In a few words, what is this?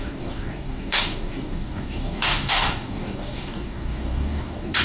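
bird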